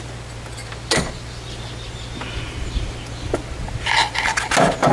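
Sharp metal clicks and clanks of a spanner working the auxiliary belt tensioner on a Land Rover Defender TD5 engine as the tensioner is released and the belt pulled off, with a louder burst of metallic clatter about four and a half seconds in.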